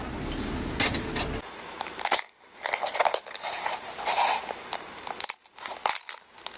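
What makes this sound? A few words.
pancake shell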